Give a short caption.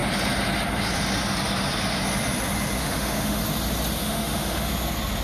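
Diesel engines of concrete mixer trucks running, a steady low drone.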